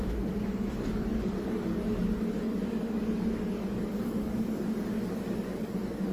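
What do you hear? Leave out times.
R44 subway train pulling into the station and slowing to a stop, with a continuous rumble of wheels and running gear.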